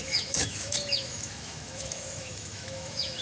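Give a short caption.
A large silver carp being chopped on an upright fixed blade (boti): sharp, irregular clicks and crunches as the blade cuts through scales and bone.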